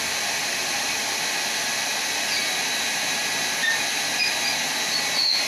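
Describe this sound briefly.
Handheld hair dryer switched on and blowing steadily, drying wet spray paint. It makes an even rush of air with a faint thin whistle.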